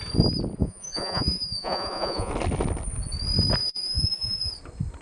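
Bicycle brakes squealing as the bike slows to a stop: several drawn-out, high-pitched squeals that die away about a second before the end, over a low rumble of wind and rolling.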